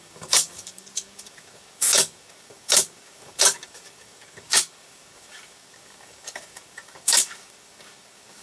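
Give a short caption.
Pneumatic nail gun firing into a plywood cabinet box.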